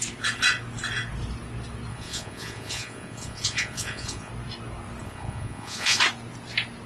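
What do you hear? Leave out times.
Small ratchet wrench clicking and clinking as it loosens the steel bolt holding a bicycle fender to the frame, in short irregular runs of ticks.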